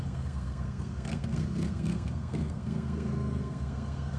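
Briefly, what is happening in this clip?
Can-Am Maverick Sport side-by-side engine running while driving a muddy trail.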